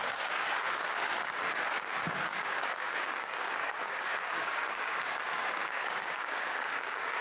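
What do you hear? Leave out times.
Audience applauding.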